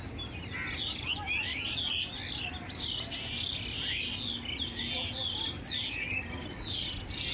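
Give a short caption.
Morning chorus of many birds chirping and twittering at once, a continuous tangle of quick, overlapping rising and falling notes.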